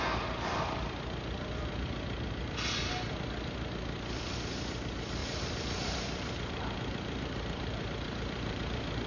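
Forklift engine idling with a steady low rumble, while the workers are lifted on it. A short hiss comes about two and a half seconds in and a longer one from about four to nearly six and a half seconds in.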